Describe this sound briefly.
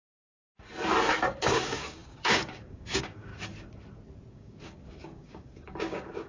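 Spatula scraping on a griddle as it is slid under a pancake.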